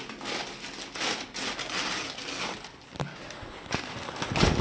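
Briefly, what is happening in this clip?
Gift wrapping paper crinkling and tearing in short bursts as a large wrapped present is handled and ripped open by a small child.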